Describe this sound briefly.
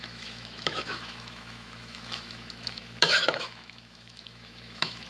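A spoon stirring saucy rotini pasta with pork, onions and shredded cheese in a pan: a soft, steady wet churning with about four sharper scrapes of the spoon against the pan.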